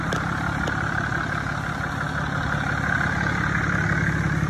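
A 6.7 Cummins inline-six turbo diesel idling steadily, running smoothly.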